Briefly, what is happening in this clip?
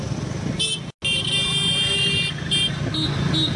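Busy street traffic with engines running and a run of horn toots, several short and two longer.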